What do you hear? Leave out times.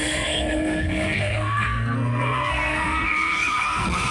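BMW E30 drifting and doing burnouts, its engine held at high revs while the rear tyres squeal and spin.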